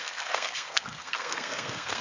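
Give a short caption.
River water rushing and splashing as a steady hiss with crackly spatters.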